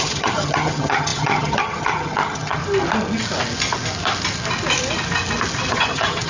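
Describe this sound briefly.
Okonomiyaki cooking on a hot griddle, sizzling.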